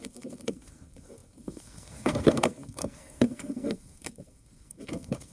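Handling noise on a plastic fishing kayak: irregular knocks, scrapes and rustles as a caught fish is gripped and shifted on the deck. The loudest cluster comes about two seconds in.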